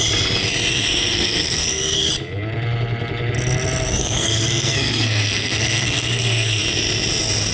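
Steel knife blade ground against the wheel of an antique hand-cranked Metabo grinder: a rasping, hissing scrape whose pitch rises and falls with the speed of the wheel. It breaks off about two seconds in, then builds up again.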